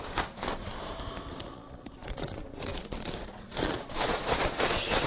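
A plastic zip-top bag being shaken and crinkled, with crushed potato chips, panko breadcrumbs and seasoning rustling inside as the breading is mixed. The crinkling grows louder about four seconds in.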